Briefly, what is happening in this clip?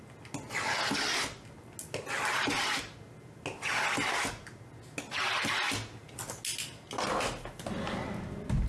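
A small blade slicing the plastic shrink-wrap on sealed trading-card boxes.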